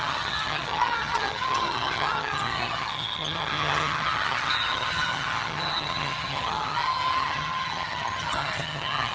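Gymnasium hubbub: many overlapping voices of players and spectators in a large hall, with a few sharp thuds of volleyballs hitting the hardwood floor or players' arms.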